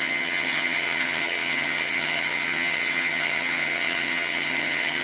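KitchenAid stand mixer motor running steadily, driving its food grinder attachment: an even hum with a higher whine over it, as raw turkey meat is ground and starts to come out through the grinder plate.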